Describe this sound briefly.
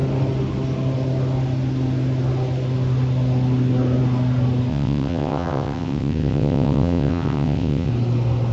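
Small propeller aeroplane flying overhead: a steady engine-and-propeller drone whose pitch sinks slightly as it passes.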